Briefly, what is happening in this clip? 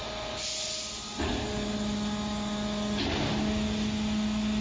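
ISUZU FTR compactor truck's diesel engine and hydraulic pump speed up as the compactor control is pressed and run steadily while the packer plate cycles through its compaction stroke.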